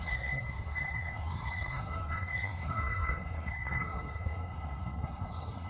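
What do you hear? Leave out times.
Wind rumbling on the microphone.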